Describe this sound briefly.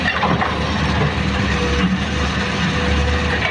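Diesel engine of a Hitachi excavator running steadily as it digs and loads soil into a dump truck: a strong low drone, with scattered knocks as soil and rock drop into the truck bed.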